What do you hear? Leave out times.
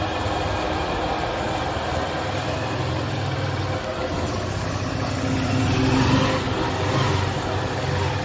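Motorcycle engine running at low riding speed inside a concrete parking garage, its note swelling a few times as the throttle opens, with several stretches of hiss over it.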